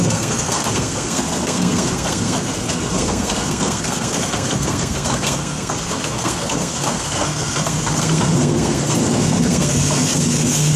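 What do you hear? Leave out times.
Steady heavy rain falling.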